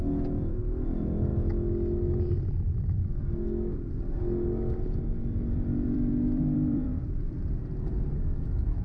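Lexus LC500's naturally aspirated 5.0-litre V8 driven hard, heard from inside the cabin: the engine note climbs and drops back several times as it pulls through the gears, then falls away about seven seconds in as the throttle comes off.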